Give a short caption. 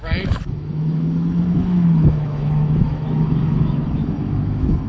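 A golf driver striking a ball off the tee.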